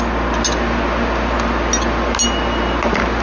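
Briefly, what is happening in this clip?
Scattered light metallic clicks and clinks of a stainless steel survival card and its push dagger knocking together as they are handled and fitted into each other.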